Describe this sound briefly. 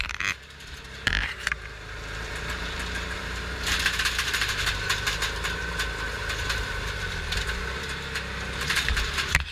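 Wildfire bulldozer's diesel engine running hard, heard from inside the cab, with cracking and crushing of brush and wood as the dozer pushes through the vegetation to contain the fire. The engine noise drops off briefly a few times.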